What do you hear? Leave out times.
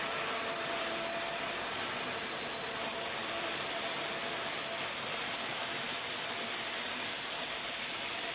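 Large external cylindrical grinder grinding a big steel roll under a flood of grinding fluid: a steady hiss of machine and coolant noise with a constant high whine.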